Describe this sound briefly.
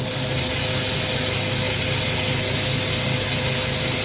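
Hydrogen-oxygen torch flame hissing steadily on a spinning quartz tube in a glass lathe, heating it white-hot to pull it into two test-tube halves, with the lathe's steady hum underneath.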